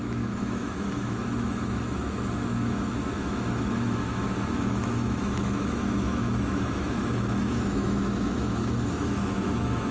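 A steady low mechanical hum, a little louder from about three seconds in.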